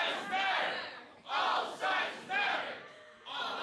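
A group of voices shouting a protest chant in unison, about six short shouts in a rough rhythm.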